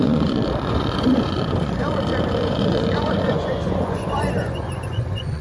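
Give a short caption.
ATV engines running in a field.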